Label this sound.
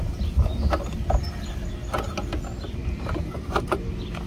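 electrical outlet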